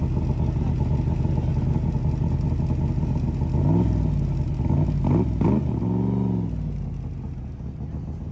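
Shelby Cobra-replica roadster's engine idling through its side exhaust pipes, revved in four short blips between about four and six and a half seconds in; then the car pulls away and the sound fades.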